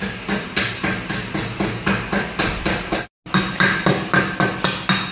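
Chinese cleaver chopping ginger on a thick wooden cutting board, mincing it to a paste: rapid, even strokes about four to five a second. After a brief break about two and a half seconds in, the strokes come louder.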